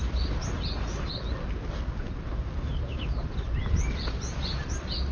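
Small birds chirping: quick runs of short high chirps, one about half a second in and another near the end, over a low steady rumble.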